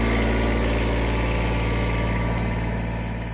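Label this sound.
tractor engine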